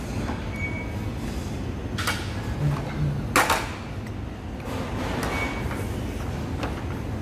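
Steady background hum of a busy dining room with a few sharp clinks of metal cutlery against dishes, the loudest about three seconds in.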